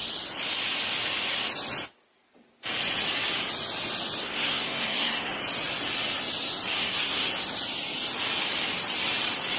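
Aerosol hornet-killer spray can hissing in a long continuous burst as it douses a hornet nest; it stops for under a second about two seconds in, then sprays again in a second long burst.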